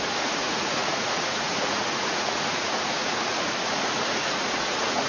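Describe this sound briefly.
Waterfall spilling onto rock ledges: a steady, even rush of falling water.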